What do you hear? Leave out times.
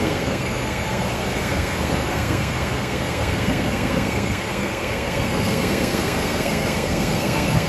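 Automatic rollover car-wash machine running, its rotating brushes scrubbing a car under water spray: a steady, even noise with a low hum underneath.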